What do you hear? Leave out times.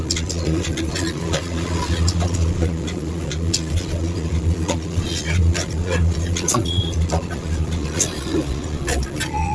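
A truck's engine running steadily as it drives along a rough road, heard from inside the cab, with frequent short rattles and clicks from the cab.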